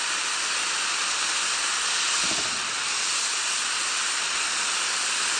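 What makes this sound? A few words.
fireworks fountain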